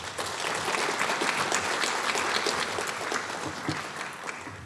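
Audience applauding: a dense round of clapping that starts at once, holds for about three seconds, then fades out near the end.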